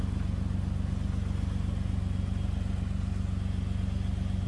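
An engine idling steadily: a low, even pulsing drone.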